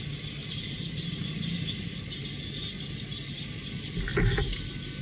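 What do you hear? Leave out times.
Motorcycle engine running at low revs under road and wind noise.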